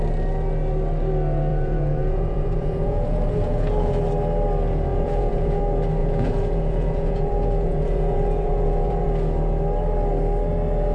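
ASV RT-75HD compact track loader's diesel engine running steadily at high revs, driving a Denis Cimaf 150D forestry mulcher head that is grinding brush and small trees.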